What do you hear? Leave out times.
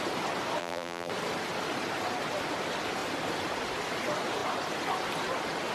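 Running rainwater in a ditch, a steady rushing noise.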